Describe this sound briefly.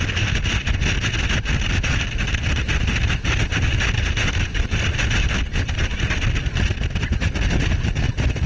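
Speedboat running at speed over open sea: a steady, loud rush of engine, wind and spray.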